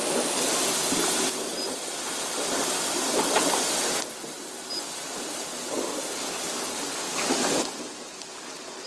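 Wind buffeting the microphone: a rushing noise in gusts that jumps up and down in level a few times.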